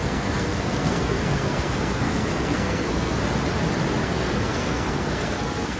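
Steady rushing noise, even across high and low pitches with no tones or distinct hits, starting to fade out near the end.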